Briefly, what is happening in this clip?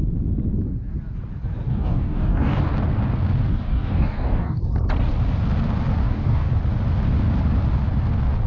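Wind buffeting the action camera's microphone during a tandem paraglider flight: a loud, low rumbling rush that eases briefly a couple of times.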